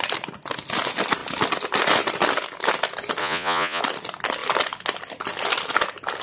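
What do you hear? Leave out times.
Clear plastic hinge packet crinkling and rustling in the hands, in irregular crackles, as a soft-close cabinet hinge is pulled out of it.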